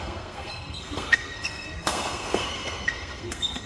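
Badminton rally: several sharp cracks of rackets striking a shuttlecock, the loudest just over a second in. Short squeaks of court shoes on the mat run among them, over the hum of play on other courts in a large hall.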